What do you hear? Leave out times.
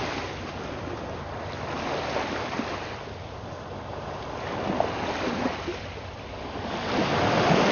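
Small waves breaking and washing up a shell-and-gravel beach.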